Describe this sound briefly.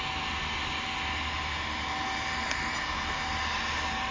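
Small electric cooling fans on an RC truck's speed controller and motor running with a steady whine.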